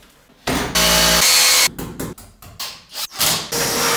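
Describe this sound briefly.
Short, abruptly cut bursts of power-tool work with clicks of handling between them.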